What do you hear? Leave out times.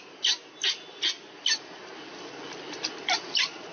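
Baby macaque crying: a quick run of short, sharp squeaks.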